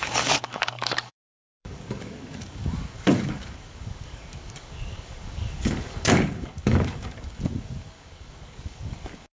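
Kick scooter wheels rolling with a low rumble, broken by a few sharp clacks as the scooter hits a plywood board and the ground, the loudest around the middle. It opens with a brief rustle of the camera being handled.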